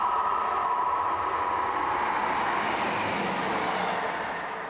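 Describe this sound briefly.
Class 158 diesel multiple unit approaching and running past.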